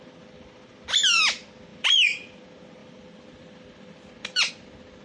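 Indian ringneck parakeet giving three short, loud, shrill calls: two close together about a second in, and a shorter one near the end.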